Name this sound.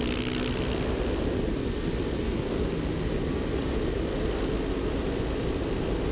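dirt bike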